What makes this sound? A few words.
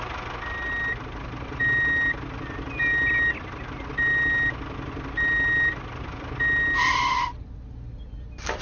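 reversing alarm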